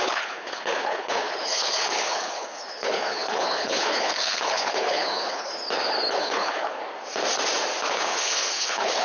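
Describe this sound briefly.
Many consumer fireworks and firecrackers going off at once in a continuous crackle of bangs and pops.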